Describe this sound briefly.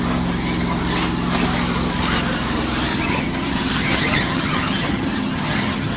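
Radio-controlled 4WD race cars running laps on a track: scattered brief whines and tyre scrabbles come and go over a steady low hum.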